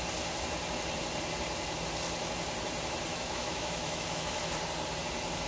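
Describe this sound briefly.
Steady mechanical hum of a running motor or engine.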